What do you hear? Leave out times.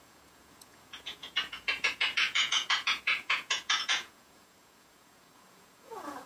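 Grey parrot vocalising.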